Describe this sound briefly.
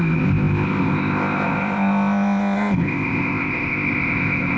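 YCF 125cc four-stroke pit bike engine heard close up from on board, pulling up in pitch on the straights and falling away as it slows for corners, with several abrupt jumps in pitch at gear changes. A steady high whine runs over the engine note.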